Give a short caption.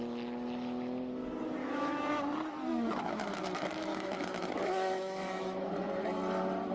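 Historic GT2 racing cars, Porsche 911-based 993 GT2 and 996 GT3 RSR among them, running past one after another at full speed, engines revving up and down through the gears.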